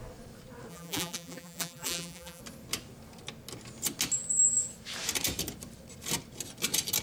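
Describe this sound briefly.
Irregular light clicks and taps of power wires and a plastic strain relief being worked out of a dishwasher's sheet-metal junction box.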